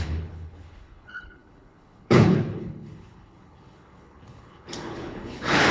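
Two door bangs about two seconds apart, the second the louder, each dying away quickly. Near the end comes a rushing noise that swells.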